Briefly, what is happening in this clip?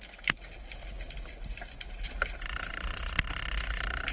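Underwater sound picked up by an action camera in its housing while diving: a steady low rumble of moving water with scattered small clicks.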